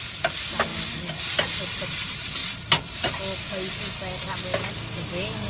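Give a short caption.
Meat and bean sprouts sizzling on a wide, shallow steel wok as a metal spatula stir-fries them, scraping and clinking against the pan.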